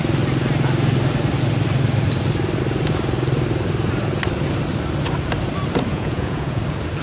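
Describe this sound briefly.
A steady low engine hum, like a motor vehicle running nearby, with scattered short clicks and rustles over it.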